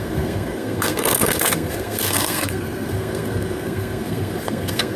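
A deck of oracle cards shuffled by hand: two quick rushes of cards riffling together, about a second in and again just after two seconds, then a few light taps of cards near the end.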